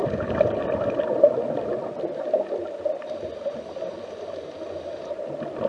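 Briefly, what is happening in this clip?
Underwater ambience heard from below the surface.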